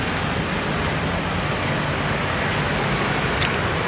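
Steady noise of passing street traffic, with a couple of faint clinks from a metal ladle against a ceramic bowl as soup is served.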